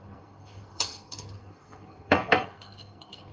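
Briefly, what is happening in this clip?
Metal spoon clinking against a stainless steel bowl as flour is tipped in: a few sharp clinks.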